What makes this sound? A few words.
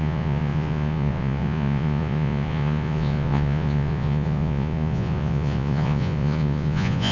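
engine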